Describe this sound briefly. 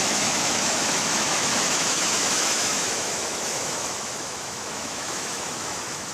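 Ocean surf breaking and foamy water washing up over sand and rocks, a steady rush.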